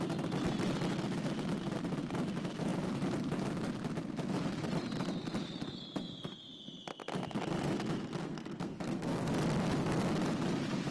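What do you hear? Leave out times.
Fireworks going off in a dense, continuous crackle of pops over a steady rushing noise.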